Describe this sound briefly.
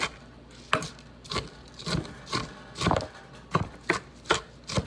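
Chef's knife chopping celery on a wooden cutting board.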